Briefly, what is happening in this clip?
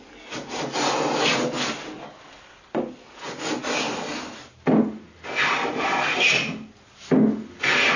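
Hand tools cutting a walnut panel.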